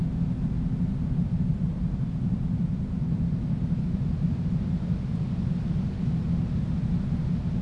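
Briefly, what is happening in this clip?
Steady low rumble of a vehicle in motion.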